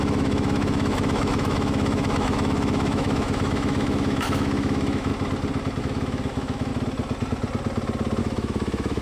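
Dirt bike engine running steadily, easing slightly about halfway through.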